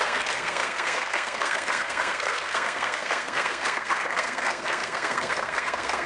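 Audience applauding: steady, dense clapping that stops fairly abruptly near the end.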